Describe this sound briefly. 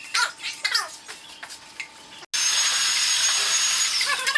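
A brush working finish over wood.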